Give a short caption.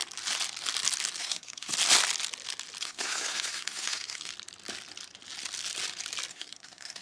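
Thin plastic bag crinkling and rustling in bursts as a pan-fried pork bun is handled and pulled apart with chopsticks inside it.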